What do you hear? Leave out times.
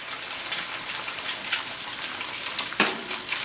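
Eggs frying in a skillet: a steady crackling sizzle, with a few sharp taps and scrapes of a metal spatula in the pan.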